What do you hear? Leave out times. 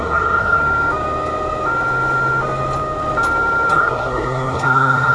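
German two-tone emergency siren sounding continuously.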